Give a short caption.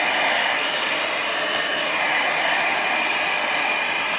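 Cordless handheld vacuum cleaner running with a steady whoosh.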